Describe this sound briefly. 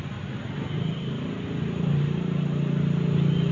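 Road traffic.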